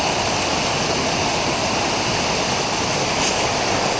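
Steady rushing of a fast-flowing, swollen stream.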